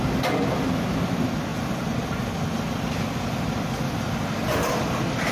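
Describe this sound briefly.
Toyota Hiace van idling with a steady hum.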